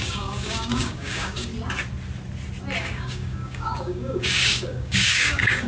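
Crisp organza fabric rustling as it is folded and smoothed on a cutting table, with two louder swishes near the end.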